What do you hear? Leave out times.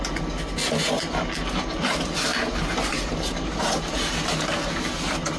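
Cardboard box flaps being folded and tucked in by hand: light rubbing and scraping of cardboard on cardboard, broken by scattered small taps and creases.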